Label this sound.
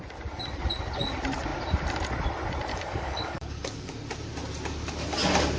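street ambience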